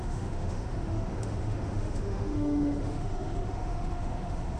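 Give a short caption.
Hyderabad Metro train running, heard from inside the carriage: a steady rumble with a few faint whining tones that slide in pitch.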